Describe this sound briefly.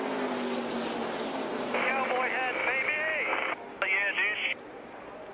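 A NASCAR Xfinity stock car's V8 engine running on the track.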